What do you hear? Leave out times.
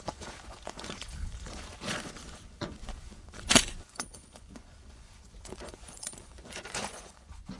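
Camping gear being handled and set down: scattered rustling of fabric and bags, light thuds and clinks.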